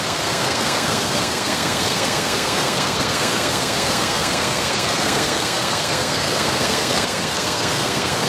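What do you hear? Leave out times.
Water from a mill race pouring out of an open wooden sluice gate and cascading down a steep bank: a loud, steady rush of falling water.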